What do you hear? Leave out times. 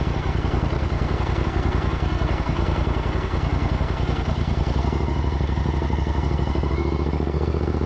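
Royal Enfield Interceptor 650's parallel-twin engine through AEW TE101 exhausts, running steadily.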